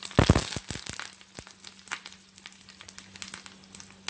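Curry leaves, mustard seeds and cumin spluttering and crackling in hot oil in a frying pan during tempering. The crackling is loudest about half a second in, then eases to a thinner, steady sizzle.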